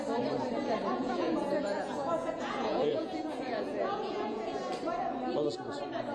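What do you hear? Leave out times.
Speech only: a man speaking Georgian at a press briefing.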